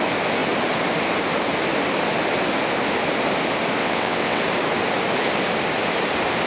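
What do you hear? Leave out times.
Roar of a river in flood: a loud, unbroken rush of fast, churning brown water pouring through rapids and around rocks, steady throughout.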